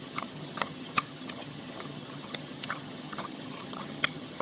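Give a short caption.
English bulldog puppy chewing on a bottle cap.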